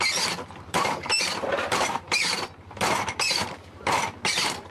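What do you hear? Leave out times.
Heavy gunfire.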